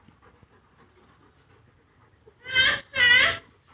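German Shepherd dog giving two loud, high, wavering yelping cries close together near the end, with a shorter one right after, while scuffling with another dog.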